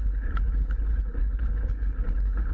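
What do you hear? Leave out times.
Steady low wind rumble on an action camera's microphone during a mountain bike climb, with tyres crunching on a gravel road and many small clicks and rattles from the bike.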